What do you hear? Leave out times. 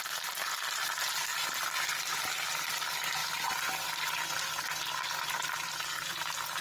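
Grated coconut frying in hot coconut oil with curry leaves and whole spices in a wok.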